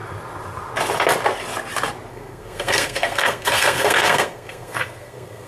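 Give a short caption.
Hard objects being handled and rummaged through: a string of clicks, clatters and rattles in uneven bursts.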